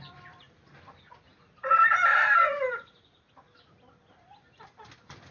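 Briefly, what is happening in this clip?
Chickens clucking softly.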